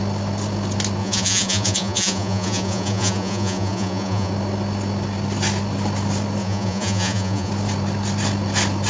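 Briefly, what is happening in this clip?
Pasta boiling in a stainless-steel pot of water, with scattered small clicks and crackles over a steady low hum.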